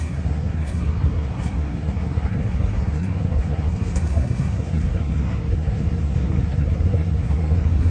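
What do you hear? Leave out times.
Low, steady rumble of city street traffic that slowly grows louder.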